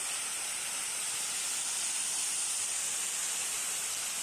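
Borehole water falling from a mesh-tray degassing tower and splashing into a pond as one steady, unbroken hiss. The water is broken up through the mesh screens to strip out dissolved nitrogen and take up oxygen for trout.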